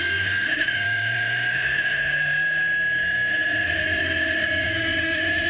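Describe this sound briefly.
Radical SR3 1500 race car's motorcycle-derived four-cylinder engine at high revs, heard from the cockpit, pulling hard with quick upshifts: each shift is a sudden drop in pitch before the engine climbs again.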